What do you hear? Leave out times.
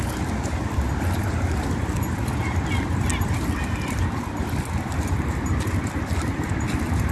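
Road traffic passing on a nearby multi-lane road: steady engine and tyre noise.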